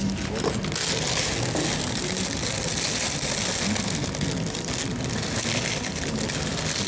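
Irregular crackling and rustling handling noises, with no clear source.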